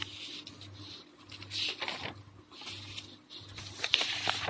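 Paper rustling as a notebook page is handled and turned over, in several short swishes with a few light clicks, the busiest stretch near the end.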